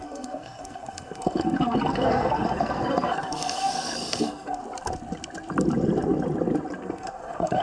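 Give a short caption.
Scuba regulator breathing underwater.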